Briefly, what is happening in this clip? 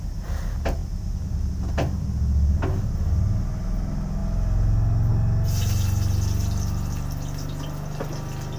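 Occasional sharp clicks of beads and fingers knocking against a hard tabletop as the beads are picked up and set down, over a steady low hum.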